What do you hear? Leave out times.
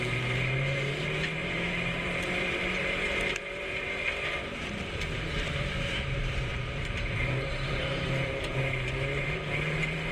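Race car's engine heard from inside the car while it laps. The note repeatedly climbs in pitch and falls back.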